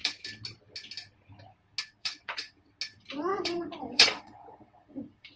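Sharp clicks and knocks of hard plastic as a gaming chair's caster wheel is handled and pushed into a leg of the black five-star base. The loudest snap comes near the end, just after a man's short voiced sound.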